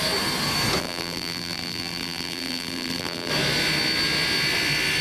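Steam train formed by Queensland Rail C17 class steam locomotive 967 and its carriages rolling slowly past: a steady hissing rumble, with a light knock about a second in and another after three seconds.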